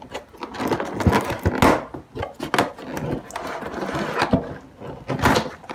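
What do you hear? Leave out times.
A cardboard retail box and its packaging being opened and handled by hand: irregular clicks, taps, scrapes and rustles in quick clusters, with short pauses between them.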